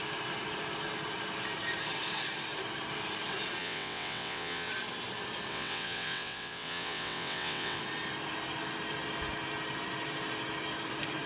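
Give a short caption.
Electric meat band saw running with a steady motor hum as its blade cuts slowly through beef shank and bone.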